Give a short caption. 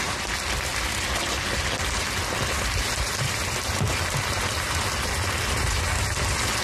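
Ground meat and two burger patties sizzling in a frying pan on a portable camp stove: a steady hiss with scattered small pops.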